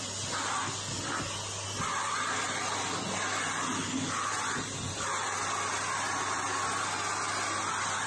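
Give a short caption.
Vacuum cleaner running with a steady hiss of suction, its wand nozzle drawn through a dog's long, thick coat. The hiss swells and dips as the nozzle moves over the fur, with a low motor hum underneath.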